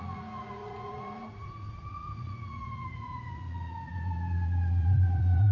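Emergency vehicle siren wailing: one long tone that rises briefly, then slides slowly down in pitch, with a low rumble swelling in the second half.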